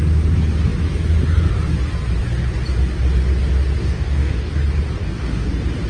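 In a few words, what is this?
outdoor ambience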